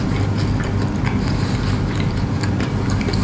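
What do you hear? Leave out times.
Close-miked chewing of toasted garlic cheese bread.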